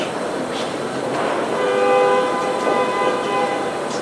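A horn sounds one steady blast of several tones together, about two seconds long, starting a little under halfway in.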